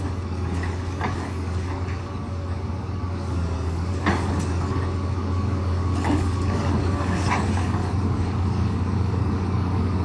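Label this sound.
hydraulic breaker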